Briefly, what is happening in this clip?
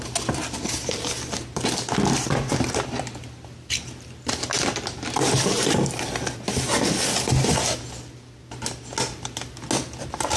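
Packaging being opened and handled: a cardboard box's flaps moved about, bubble wrap and a clear plastic bag crinkling, with scattered taps and knocks.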